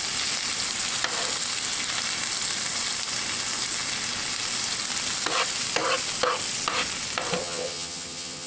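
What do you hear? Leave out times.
Blackened pompano pieces and oil sizzling in a hot skillet.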